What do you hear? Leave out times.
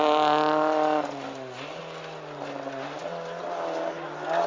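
Toyota Corolla coupe rally car passing at high revs.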